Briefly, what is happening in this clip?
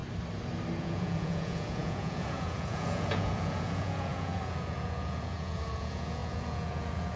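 Komatsu PC150-5 hydraulic excavator running steadily, its higher pitch gliding up and down as it works.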